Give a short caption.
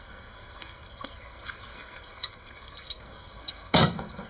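Waders sloshing through shallow creek water as a man wades and works beside a small boat.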